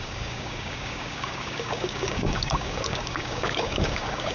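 Water churning and splashing at a kayak's stern, stirred by a small electric motor's propeller, with scattered sharper splashes about two and a half and four seconds in.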